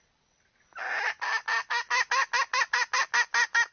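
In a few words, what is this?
junglefowl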